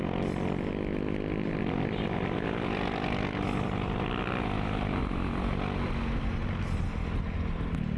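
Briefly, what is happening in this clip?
Honda scooter engine running under way.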